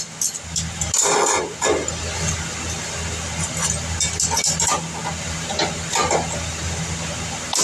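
Scattered light metallic clinks and knocks with a short scrape, from sheet-metal pieces and hand tools being handled during body repair on an old truck, over a steady low hum.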